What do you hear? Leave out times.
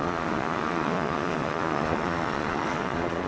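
Steady wind noise rushing over the microphone, loud and even throughout.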